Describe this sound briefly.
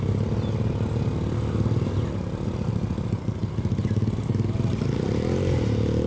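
Small motorcycle engines and a truck engine running, with one engine revving up and down.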